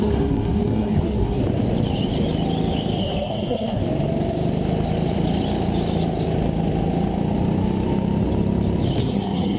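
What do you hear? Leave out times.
Go-kart's small petrol engine heard from on board the kart, running hard.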